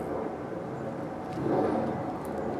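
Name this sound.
ambient noise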